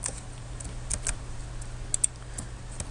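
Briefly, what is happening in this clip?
Irregular clicks from a computer keyboard and mouse as cells are selected and copied with keyboard shortcuts, over a steady low hum.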